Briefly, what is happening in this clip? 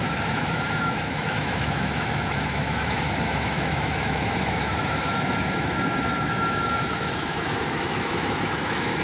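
Kubota DC105X combine harvester running steadily at close range, its diesel engine and threshing machinery making a continuous drone, with a faint high whine coming and going.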